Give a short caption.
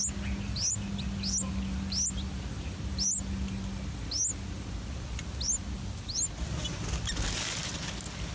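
Yellow-vented bulbul nestlings begging.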